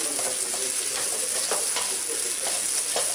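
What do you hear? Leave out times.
Chopped onion, garlic and diced pancetta sizzling in a stainless steel pot.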